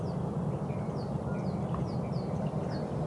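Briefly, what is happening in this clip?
Birds calling throughout, with many short high chips and a few brief steady whistles, over a steady low rumble.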